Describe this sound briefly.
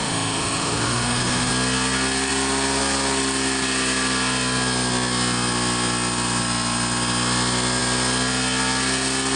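Hero Glamour motorcycle's single-cylinder engine held at raised revs, its exhaust blowing into a large balloon fitted over the silencer.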